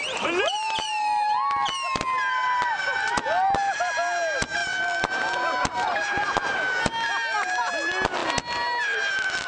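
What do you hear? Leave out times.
A group of people shouting and cheering together.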